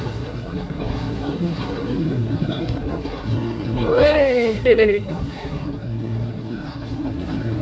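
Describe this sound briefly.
Small motorboat's engine running steadily under way, with water rushing past the hull and wind on the microphone.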